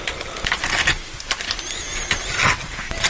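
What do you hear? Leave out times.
Fingers tearing apart a slab of cheesy bread, the baked crust crackling in a run of small, irregular crunches and ticks.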